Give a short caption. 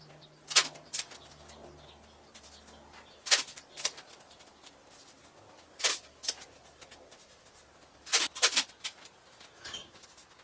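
Masking tape being torn off the roll into short strips.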